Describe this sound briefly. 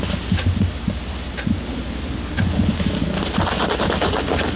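A cat playing under a felt blanket with a fur pom-pom toy: soft bumps and rustling on the cloth and carpet.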